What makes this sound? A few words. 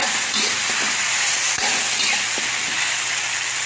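stir-frying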